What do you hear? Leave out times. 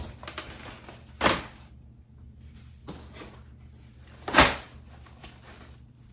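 Soft-sided insulated lunch boxes being handled, set down and opened on a counter: rustling with irregular knocks and thumps.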